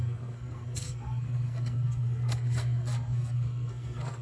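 Scattered light plastic clicks and scrapes as the optical drive is pushed out and slid from its bay in the underside of an Acer E5-476G laptop, over a steady low hum.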